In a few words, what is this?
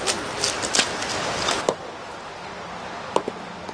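hammer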